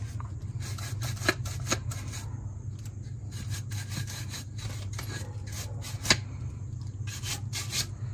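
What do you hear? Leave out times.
Dirt being rubbed and scraped off the muddy chassis of an off-road RC car: intermittent scratchy rubbing with a few sharp knocks.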